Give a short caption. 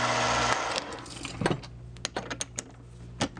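Mini metal lathe running with a steady motor whine while a brass part is cut and parted off.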